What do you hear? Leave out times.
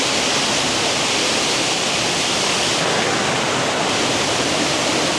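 Water of a small forest stream rushing and splashing over rocks in a steady, unbroken wash.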